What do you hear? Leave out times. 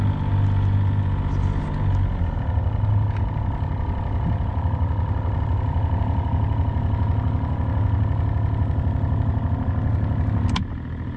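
Boat engine starting: a few knocks and clicks, a short high beep.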